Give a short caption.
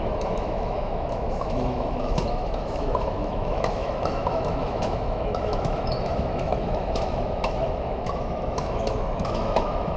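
Pickleball paddles striking plastic balls: sharp, irregular pocks from several courts at once, over a steady background din of the hall.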